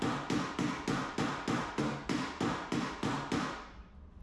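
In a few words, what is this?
hammer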